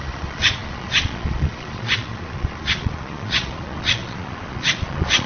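A bird giving short, sharp, high chirps over and over, about one every half second to second, over a faint low background noise.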